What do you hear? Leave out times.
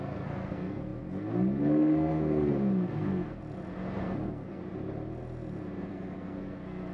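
First-generation Mini Cooper's engine idling steadily, heard inside the stripped cabin.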